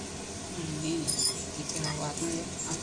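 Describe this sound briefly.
Metal utensils stirring batter in ceramic bowls.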